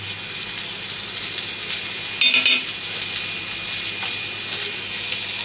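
Galawati kababs shallow-frying in a little oil on a griddle over low heat: a steady sizzle, with one short, sharper sound about two and a half seconds in.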